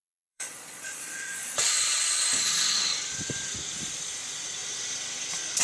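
Spin riveting machine working a rivet: a loud, steady hiss that starts about half a second in, steps up sharply about one and a half seconds in, and rises again briefly near the end.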